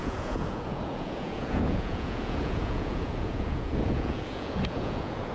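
Wind gusting on the microphone over the steady rush of ocean surf breaking on rocks.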